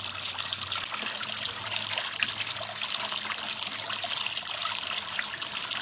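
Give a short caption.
A steady stream of water from a hose pipe splashing into an overflowing aluminium pot, with whole fish being rinsed by hand under the stream.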